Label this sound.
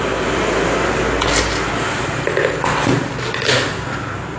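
kitchen utensils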